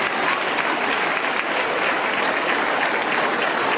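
Audience applauding steadily, a dense run of many hand claps.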